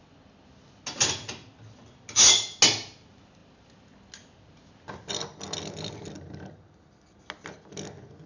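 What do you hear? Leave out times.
Wood and a metal screw-type hold-down clamp being handled on a solid-wood workbench top. There are a few loud knocks and scrapes early on.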